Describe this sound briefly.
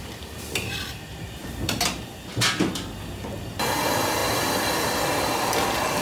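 Kitchen work sounds: dishes and utensils clink and knock now and then over a steady hiss of steam and cooking.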